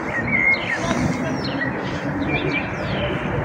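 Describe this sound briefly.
Many birds chirping and calling.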